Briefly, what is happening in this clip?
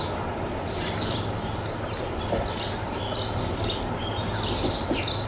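House sparrows chirping: many short, faint, high chirps in quick, irregular succession.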